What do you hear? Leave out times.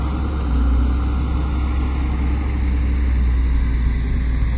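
Diesel engines of a Halla 145 wheeled excavator and a tipper dump truck running steadily as the excavator loads the truck and the truck drives off. A strong low rumble lies under the sound throughout.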